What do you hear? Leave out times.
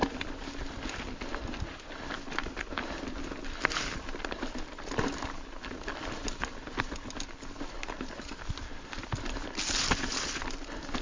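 Mountain bike being ridden over a rough, stony track: tyres crunching and the bike rattling with a constant patter of small knocks.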